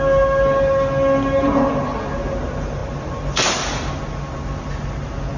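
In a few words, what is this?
pistol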